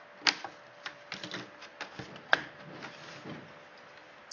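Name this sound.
laptop case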